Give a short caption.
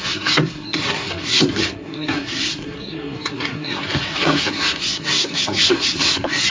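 Irregular knocks, clicks and rubbing from gear being handled in a boat's open deck hatch, over a steady low hum.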